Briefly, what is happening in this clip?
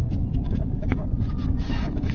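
Knit cloth being handled and slid across a cutting mat.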